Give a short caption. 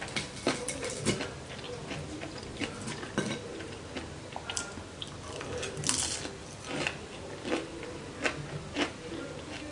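A person chewing and biting food, with many short, irregular crunchy clicks.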